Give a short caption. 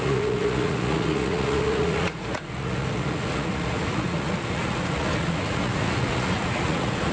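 Cabin noise inside a Boeing 777-200ER taxiing on idle engines: a steady hiss over a low engine hum.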